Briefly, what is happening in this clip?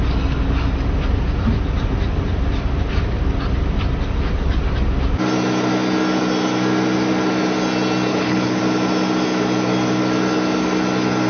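Electric pet clippers running steadily over a low mechanical rumble while a Bichon Frise is clipped.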